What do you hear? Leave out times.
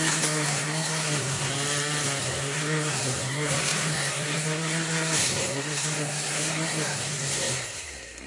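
RedMax BZG260TS string trimmer's two-stroke engine cutting weeds.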